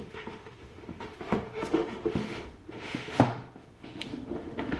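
Cardboard shoe boxes being handled: rustling with scattered light knocks and clicks, and one sharper knock about three and a half seconds in.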